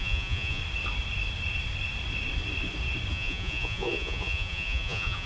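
Crickets trilling faintly and steadily, one unbroken high tone, over a low background rumble.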